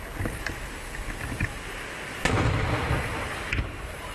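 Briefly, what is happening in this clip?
Aerial firework shells bursting overhead.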